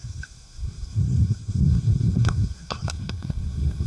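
Uneven low rumble of wind and handling on the camera's microphone, with a few sharp clicks in the second half.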